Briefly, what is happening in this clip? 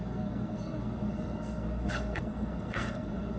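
A spoon and a knife clinking and tapping against a wooden cutting board and jar lid.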